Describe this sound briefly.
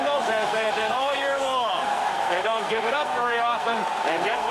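Steady roar of a football stadium crowd after a fumble.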